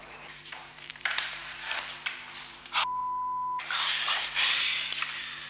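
Hushed, breathy whispering between two people, cut about three seconds in by a steady one-kilohertz censor bleep that blanks everything for under a second, typical of a broadcast bleeping out a swear word.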